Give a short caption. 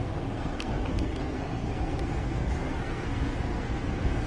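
Amtrak passenger train heard from inside the car while under way: a steady low rumble of wheels on track.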